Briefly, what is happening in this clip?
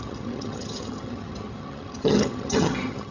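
A hand squeezing shredded potato in a steel bowl of water, wringing the water out of it: faint drips.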